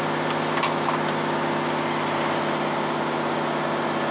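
Steady drone of a semi-truck's diesel engine and road noise heard inside the cab while driving, with two faint clicks about a second in.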